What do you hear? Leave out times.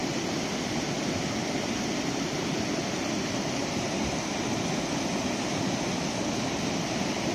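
Floodwater rushing over a submerged dirt road, churning in standing waves: a steady, unbroken rush of fast-moving water.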